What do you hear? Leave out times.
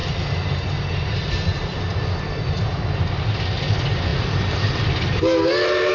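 Shay geared steam locomotive.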